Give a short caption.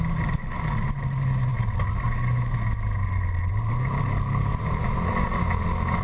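Dirt bike engine running, its pitch rising and falling over and over as the throttle is opened and closed.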